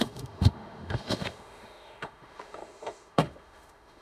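Keys jangling and clicking in the lock of an RV's exterior storage compartment door, with the latch and door then worked open: a series of sharp clicks and knocks.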